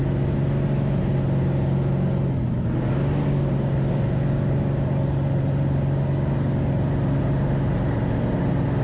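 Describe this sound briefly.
Light aircraft's piston engine and propeller running steadily at high power, heard from inside the RV-6 cockpit.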